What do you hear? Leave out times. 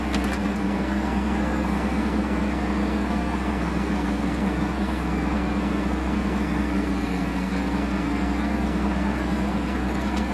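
Bobcat E10 mini excavator's diesel engine running steadily at working speed, its pitch sagging slightly a few times.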